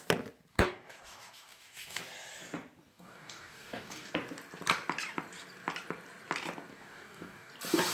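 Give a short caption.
Water running from a bathroom sink tap while hands are washed.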